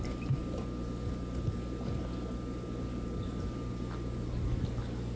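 Steady hum of fish-tank pumps with water running and trickling, and a light knock about half a second in from a clear plastic food tub handled on a wooden workbench.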